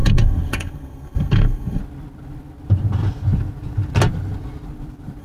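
Knocks and bumps on the wooden hive box, a few sharp clicks with low thuds, the loudest single knock about four seconds in, over a faint steady low hum.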